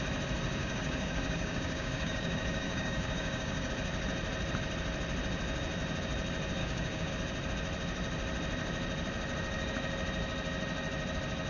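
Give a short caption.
Bell helicopter in cruising flight, heard from inside the cabin: a steady engine and rotor drone with a constant whine over it.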